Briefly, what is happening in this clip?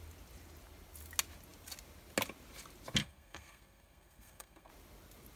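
Water spinach (morning glory) stems snapped by hand.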